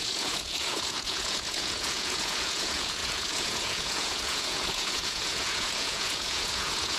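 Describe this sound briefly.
Steady rain falling, a dense patter of many drops.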